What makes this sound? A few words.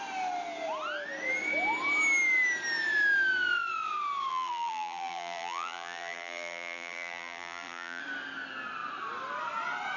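siren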